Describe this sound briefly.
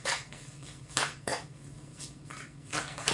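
A deck of cards shuffled by hand.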